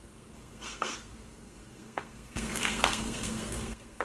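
Biting into and chewing a crispy Popeyes fried chicken breast: a few short crunches of the breading, then a longer stretch of close, crunchy chewing from about two and a half seconds in.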